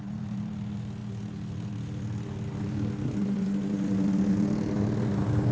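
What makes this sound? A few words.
lawn mower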